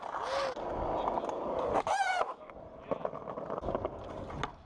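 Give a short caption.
Skateboard wheels rolling loudly over the concrete of a skatepark bowl, broken by sharp clacks and knocks of the board.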